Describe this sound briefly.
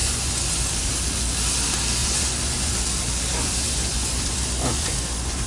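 Lamb and vegetables searing on a barbecue grill, sizzling with a steady hiss, over a low steady hum.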